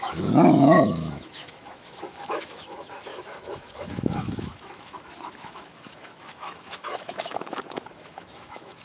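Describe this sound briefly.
Great Danes playing rough.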